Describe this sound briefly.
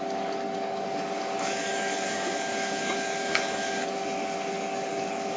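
Emco Compact 5 CNC lathe's electric toolchanger turret indexing through six tool positions.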